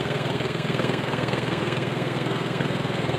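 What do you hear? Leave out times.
Engine-driven mechanical corn sheller running steadily under load, a constant motor drone mixed with the rattle of ears being shelled.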